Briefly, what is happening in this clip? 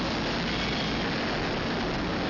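Roller coaster ride heard from a rider's seat: a loud, steady rush of wind over the microphone mixed with the train running along the track.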